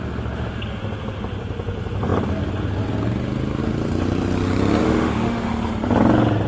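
Can-Am V-twin ATV engine running under way, revving up with a rising pitch between about three and five seconds in. A short knock about two seconds in.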